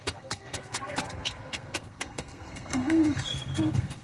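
Sharp, irregular clicks and cracks, a few a second, as a bamboo pole is split lengthwise into slats with a machete. A dove coos briefly about three seconds in and again near the end.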